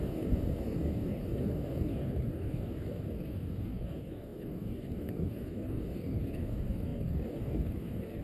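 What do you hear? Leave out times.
Mountain bike rolling fast down a gravel forest track.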